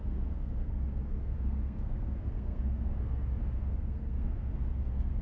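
Steady low drone of engine and tyre noise inside the cab of a Scania S500 truck cruising along the highway.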